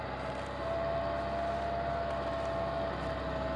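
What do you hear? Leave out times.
Massey Ferguson 385 tractor's four-cylinder diesel engine working hard under heavy load as it pulls an overloaded sugarcane trolley.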